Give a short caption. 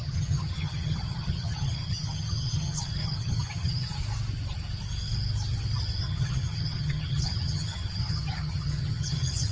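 Insects trilling outdoors.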